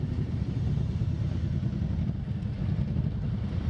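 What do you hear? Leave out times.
A line of motorcycles, among them Harley-Davidson V-twin touring bikes, riding slowly past at low engine speed: several engines running together in a steady low sound.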